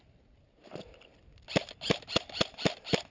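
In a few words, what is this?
airsoft rifle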